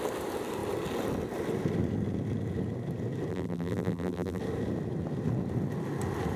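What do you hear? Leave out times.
Longboard wheels rolling fast on asphalt, a steady rolling roar mixed with wind rushing over the microphone.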